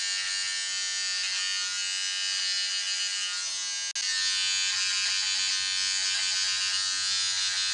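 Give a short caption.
A cordless electric hair trimmer buzzing steadily as it cuts beard and hair.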